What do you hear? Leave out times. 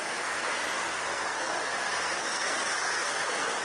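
Steady rushing of wind and water, even and unbroken, with no separate events.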